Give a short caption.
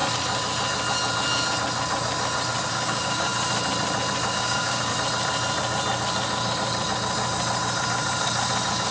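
Band sawmill blade cutting lengthwise through a mahogany log: a steady mechanical drone under a continuous high hiss from the blade in the wood.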